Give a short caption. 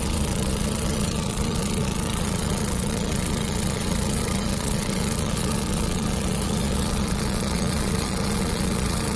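Small engine running steadily at a constant speed, a continuous drone with a strong low hum, from the equipment working a rail weld.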